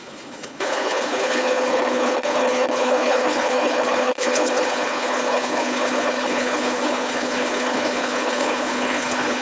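Steady hum of a laboratory analyser's motor or fan, a low drone under a higher steady tone, starting abruptly about half a second in. A few faint light clicks as metal sample cups are handled in its sample changer.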